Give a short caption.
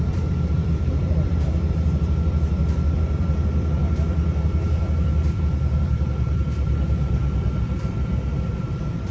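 Airliner cabin noise while taxiing.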